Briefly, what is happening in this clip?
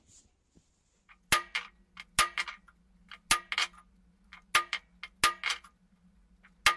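A hand hammer strikes a punch on a stainless steel knife blank resting on a small anvil.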